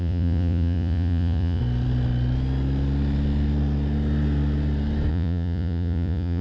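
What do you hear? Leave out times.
ATV engine running while riding, its pitch rising and falling with the throttle.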